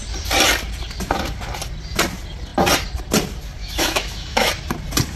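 Steel mason's trowel scooping wet mortar and clinking and scraping against a metal wheelbarrow and an aluminium screed rule, in irregular sharp clinks and scrapes.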